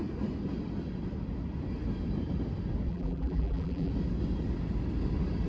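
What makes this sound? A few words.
freight train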